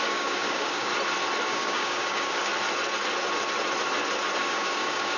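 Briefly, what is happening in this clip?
Metal lathe running steadily with a steady hum while a drill bit in the tailstock chuck drills a 3/8-inch hole lengthwise through a metal bar.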